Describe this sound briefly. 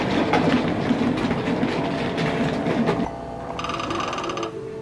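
Sn2½ model freight train running past on its track.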